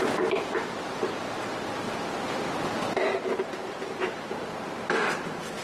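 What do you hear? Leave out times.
Hard plastic top cover of a 2009 Yamaha HPDI 225 outboard being fitted back over the engine.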